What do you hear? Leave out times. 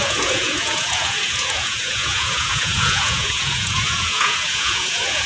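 Heavy rain falling steadily, a constant hiss, with gusty wind rumbling on the microphone.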